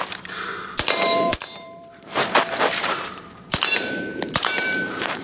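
Four shots from a suppressed 8-inch .223 AR pistol, in two quick pairs: one about a second in and another half a second later, then two more near the four-second mark. Each pair is followed by a metallic ring that hangs on for up to a second.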